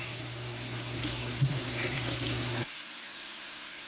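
Steady hiss from the church sound system with a low electrical hum under it, and a brief soft bump about one and a half seconds in. The hiss and hum drop abruptly to a lower level just before three seconds in.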